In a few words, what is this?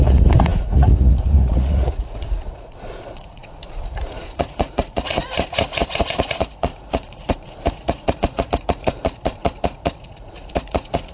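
airsoft gun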